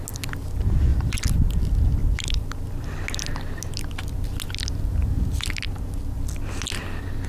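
Soft kisses made right against a Tascam handheld recorder's stereo microphones: a string of sharp, wet lip smacks about every half second, over a low rumble.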